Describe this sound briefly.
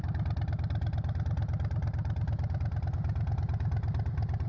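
2007 Harley-Davidson Softail Custom's 96-cubic-inch V-twin, freshly started, idling steadily through Vance & Hines short slash-cut exhaust.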